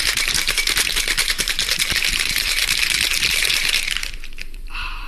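Ice rattling in a cocktail shaker being shaken hard, a fast, even clatter that gives way about four seconds in to a quieter, steadier sound.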